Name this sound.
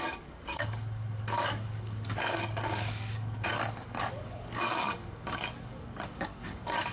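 trowel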